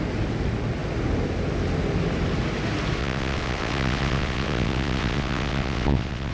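Steady low rumble of a harbour ferry under way, its engine and the water along the hull, with wind buffeting the microphone. Two brief low thumps come near the end.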